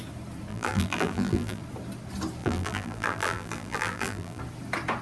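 About ten irregular light clicks and knocks from handling a weighted pick-up hose and the plastic tubing and fittings of a chemical mixing station.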